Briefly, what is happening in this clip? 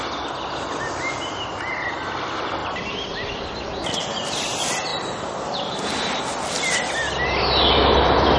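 Outdoor ambience with small birds calling.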